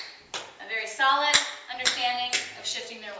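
Tap shoes striking a wooden floor in sharp, evenly spaced taps, about two a second, with a woman's voice vocalizing along between the taps.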